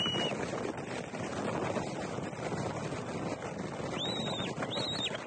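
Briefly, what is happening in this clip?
Plastic sled sliding fast down a snowy slope: a loud, steady rushing scrape of snow under the sled.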